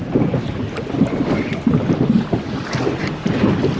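Wind buffeting the microphone over water lapping and slapping against the hull of a drifting inflatable boat, with no engine running.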